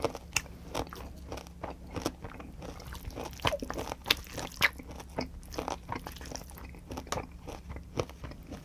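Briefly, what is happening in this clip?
Close-miked chewing of tomato spaghetti and green onion kimchi: a dense, irregular run of sharp clicks and crunches.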